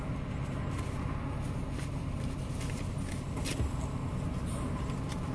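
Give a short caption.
Car engine idling steadily, heard from inside the cabin. Scattered small clicks and jingles sit over it.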